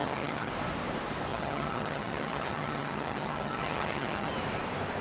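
Steady rushing noise of wind and water, with a faint high steady tone joining from about one and a half seconds in.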